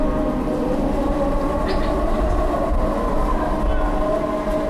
Ramallah, Palestine - friday afternoon outside 2
recorded on zoom H2